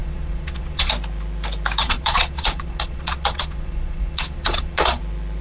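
Typing on a computer keyboard: faint, irregular key clicks in quick runs, starting about a second in.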